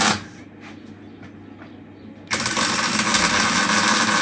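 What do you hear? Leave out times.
MIG welding on steel.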